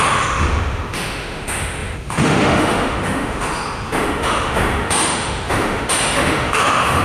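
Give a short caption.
Table tennis rally: the ball cracking off the paddles and bouncing on the table in a steady run of sharp knocks, each one ringing out in the echoing hall.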